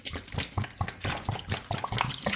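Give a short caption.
Pine disinfectant cleaner poured from a gallon jug, splashing steadily onto sponges and suds in a plastic basin.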